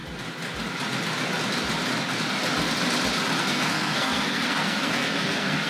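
Hornby Dublo Duchess of Montrose model locomotive running on three-rail 00 track, its motor and wheels making a steady rattling run with irregular clicks from the track. The sound builds over the first second as power comes on, then holds steady.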